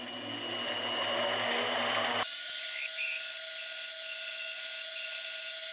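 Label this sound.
lathe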